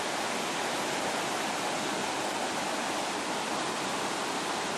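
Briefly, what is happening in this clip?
Steady rush of a rocky stream flowing between boulders.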